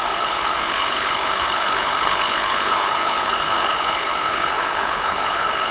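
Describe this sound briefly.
Fifty-year-old Johnson 2 HP Seahorse two-stroke outboard motor pushing a canoe, running steadily at an even pitch.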